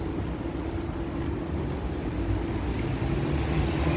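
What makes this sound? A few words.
traffic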